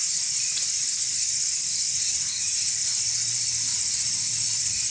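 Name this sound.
crickets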